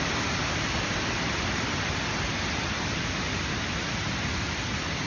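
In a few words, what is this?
waterfall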